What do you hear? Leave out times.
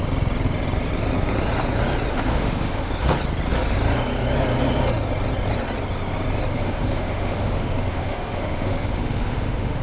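A single-cylinder adventure motorcycle's engine running at low speed while riding over bare rock, with heavy wind rumble on the microphone.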